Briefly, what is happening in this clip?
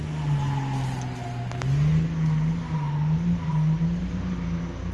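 Nissan Patrol GR's engine running under load off-road. The note sags.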